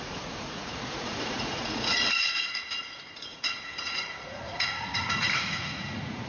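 Glass liquor bottles clinking against each other and the guides as they ride the conveyor of a WA Flex 514 case-packing line, over the steady running of the machine. Bursts of ringing clinks come about two seconds in and again around five seconds in, with a brief rising whine near five seconds.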